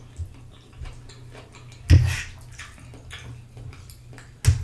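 Close-miked wet chewing and slurping of spaghetti, with small mouth clicks and two louder knocks, about two seconds in and near the end.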